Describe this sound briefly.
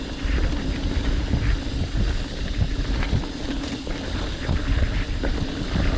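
Mountain bike riding down a dirt trail: the tyres rumble over the ground and the bike rattles and knocks over bumps, under heavy wind noise on the action camera's microphone.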